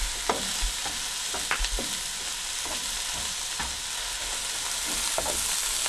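Ground beef and diced potatoes sizzling in a frying pan on a camp stove, with a metal spatula scraping and stirring them in short strokes now and then.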